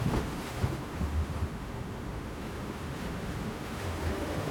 Incoming tide ... open lavaliers on t bar fastened to fishing landing net pole ...
Whitby, UK, 25 November 2016, 10:10